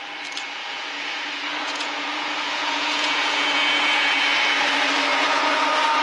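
Freight train's lead diesel locomotives approaching and passing close by, their engines running with a steady hum and whine over wheel-on-rail noise that grows steadily louder.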